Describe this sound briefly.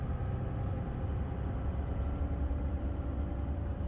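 Mercedes-Benz Citaro FL bus on the move, heard from inside the passenger saloon: its 6.4-litre OM906hLA straight-six diesel runs steadily under a constant low rumble of engine and road noise.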